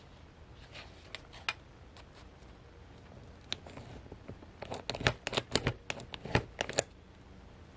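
Hands handling stiff file-folder journal pages: paper and card rustling and shifting, with scattered clicks and a quick run of loud, sharp taps and clicks from about four and a half to six and a half seconds in.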